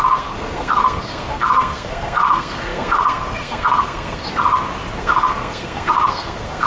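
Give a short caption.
Blue-throated barbet calling.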